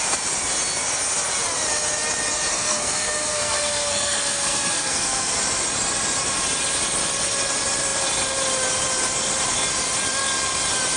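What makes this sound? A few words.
circular saw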